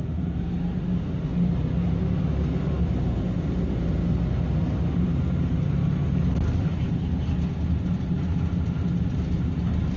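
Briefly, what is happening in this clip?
Wright Eclipse bus on the move, heard from inside the passenger saloon: a steady low engine and road drone. Over it a faint whine falls and rises in pitch a few times.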